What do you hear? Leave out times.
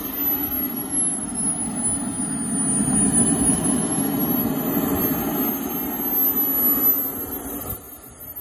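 Small jet turbine of a 1:5 scale BVM F-16 model jet running as the jet lands and taxis in: a high whine that slowly rises and falls with the throttle over a rushing exhaust.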